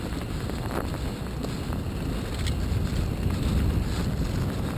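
Wind rushing over the handlebar camera's microphone and a mountain bike's tyres rolling over a dirt and leaf-litter trail at speed, with a few sharp clacks from the bike.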